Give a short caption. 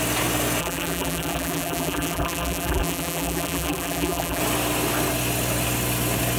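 Steady low motor hum of an aquarium filter pump running.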